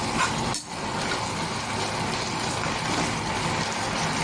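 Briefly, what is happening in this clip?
Pork cubes frying and simmering in their juices in a nonstick frying pan, a steady sizzle, while a metal spoon stirs them and now and then clicks and scrapes against the pan.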